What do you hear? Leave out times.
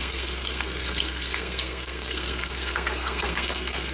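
Raw plantain slices frying in hot oil in a metal kadai: a steady sizzle, broken by a metal spatula scraping and clicking against the pan.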